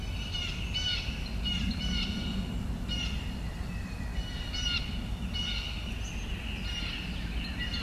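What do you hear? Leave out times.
Songbirds chirping in repeated runs of short, quick notes, over a steady low outdoor rumble.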